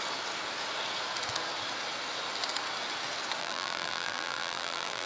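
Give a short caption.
Märklin HO-scale model train running along its track: a steady rolling rush.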